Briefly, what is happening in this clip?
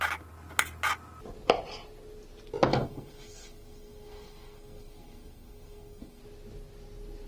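Kitchen knife halving Shine Muscat grapes on a plastic cutting board.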